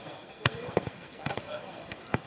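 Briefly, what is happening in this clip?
Futnet ball being kicked and bouncing on a clay court: a string of irregular sharp thuds, with voices in the background.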